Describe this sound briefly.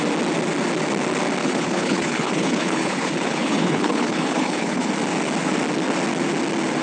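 Steady engine and tyre noise of a car driving at speed, heard inside the cabin: a constant hiss with a low hum that wavers slightly in pitch.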